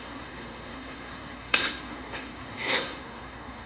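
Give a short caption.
Metal spatula scraping and clinking against a steel wok as fried tempeh strips are scooped out onto a plate, about six sharp scrapes in all, over a faint steady sizzle of the hot oil left in the wok.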